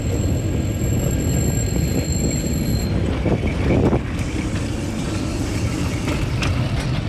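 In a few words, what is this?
tram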